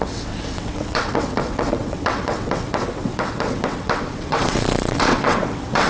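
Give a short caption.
Chalk on a chalkboard: a quick run of taps and short scratching strokes as small marks and figures are drawn.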